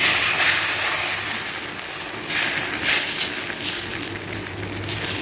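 Raw potato dosa batter sizzling as it hits a hot tawa and is spread around with a ladle. The sizzle starts suddenly about a third of half a second in, slowly eases, then swells again around two and a half seconds in.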